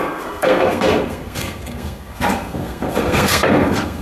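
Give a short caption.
Plastic gas hose being pushed and twisted by hand onto the metal hose barb of a Vinigas kitchen gas regulator: a series of rubbing, scraping handling noises in about six separate bursts.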